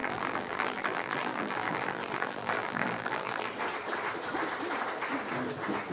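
Audience applauding: many hands clapping in a dense, even crackle.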